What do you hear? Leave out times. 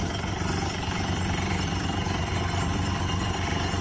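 Truck-mounted borewell drilling rig at work, its down-the-hole air hammer pounding rapidly and evenly at the bottom of the bore over the rig's engine and compressor.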